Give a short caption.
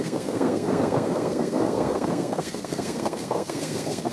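Wind buffeting the phone's microphone in a loud, uneven rumble over the running engine of an Indian Railways diesel locomotive close by.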